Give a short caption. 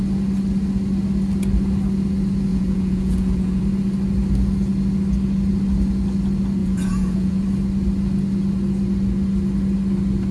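Airbus A320's IAE V2500 turbofan engines running at taxi idle, heard inside the cabin: a steady drone with a strong low hum and a fainter higher tone over a low rumble.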